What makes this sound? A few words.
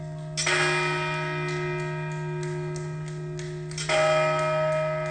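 bell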